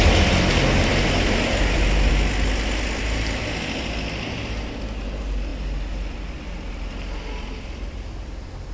Grožnjan, Croatia - situation with two cats
two cats, one of them silent, walk, cars and toot, passer by, trash can, dry leaves
28 December 2012